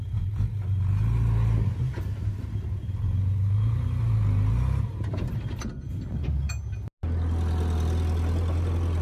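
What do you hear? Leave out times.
Diesel engine of heavy earthmoving machinery running.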